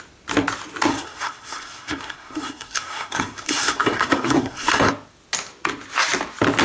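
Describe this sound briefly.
Cardboard packaging being handled and opened: irregular rustling and scraping of card, with light clicks as a strap is worked out of its metal buckle and the box is lifted and turned.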